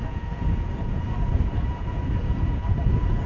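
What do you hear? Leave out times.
Airbus A320neo's CFM LEAP-1A turbofan engines at high power on the takeoff roll: a deep rumble under a high fan whine that climbs slowly in pitch.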